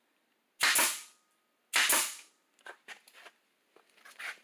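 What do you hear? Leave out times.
Pneumatic nail gun firing into wood.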